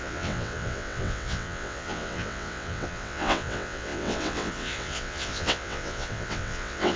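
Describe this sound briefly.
Packaging being handled.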